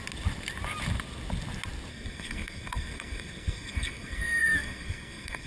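Mountain bike rolling over a gravel and dirt trail: a low tyre rumble with scattered sharp clicks and knocks from the bike rattling.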